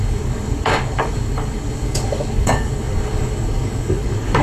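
Kitchenware clinking: one sharp clink about a second in, then several lighter clicks and taps.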